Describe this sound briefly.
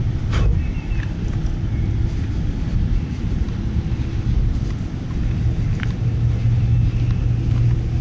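Low, steady hum of a vehicle rolling slowly along a paved road, engine and tyre noise.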